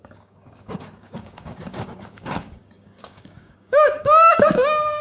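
Gift wrapping rustling and tearing as a present is unwrapped by hand, followed about four seconds in by a loud, drawn-out, high-pitched squeal from a woman.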